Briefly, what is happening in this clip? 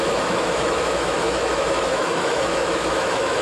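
Jarcrac Dual tracked forwarder's engine running steadily while its loader crane lifts and swings logs onto the pile.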